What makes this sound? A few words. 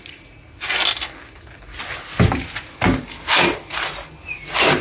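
footsteps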